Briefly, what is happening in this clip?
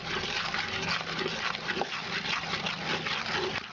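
Thick cake batter being stirred rapidly in a bowl as eggs are worked into the creamed butter and sugar: a continuous run of quick, wet mixing strokes.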